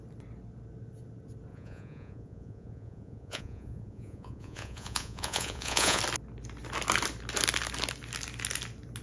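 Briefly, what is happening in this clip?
Wire whisk stirring thick pancake batter in a glass bowl: faint wet stirring with scattered clicks of the whisk against the glass.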